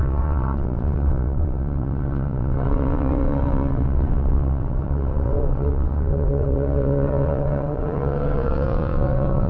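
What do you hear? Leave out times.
Car engine and road noise heard from inside the cabin while the car is driven hard around a race track through a corner.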